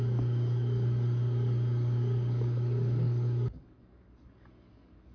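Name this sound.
garbage disposal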